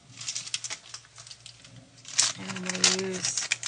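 Thin plastic packaging crinkling as a bag of fine foam strips is handled, in scattered rustles that start about half a second in. There is a short hummed voice sound near the end.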